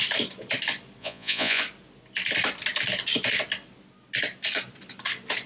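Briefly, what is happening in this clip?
Typing on a computer keyboard: bursts of quick keystrokes with short pauses between them.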